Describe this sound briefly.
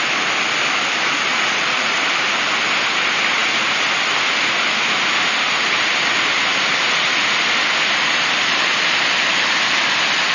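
Steady rush of a small forest creek cascading over rocks.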